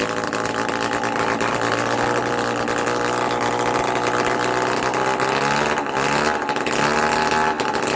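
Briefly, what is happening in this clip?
Small Sachs Stamo two-stroke engine pull-started on part choke: it stutters a few times.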